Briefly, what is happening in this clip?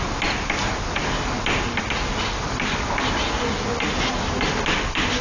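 Chalk writing on a blackboard: a string of faint, irregular taps and clicks as each symbol is written.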